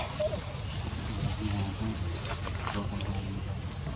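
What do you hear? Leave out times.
Insects droning in one steady high-pitched note, unbroken throughout.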